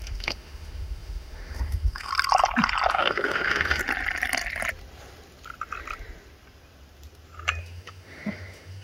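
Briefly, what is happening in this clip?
Hot tea poured into two glass tea cups, one after the other.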